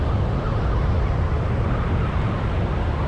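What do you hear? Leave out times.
Wind buffeting the microphone over surf washing in, with a faint wavering whine from a spinning reel being cranked fast to retrieve a hooked fish.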